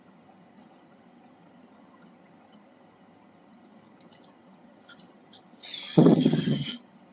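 Computer mouse clicking, a scatter of faint, short clicks, followed near the end by a much louder noisy burst lasting about a second.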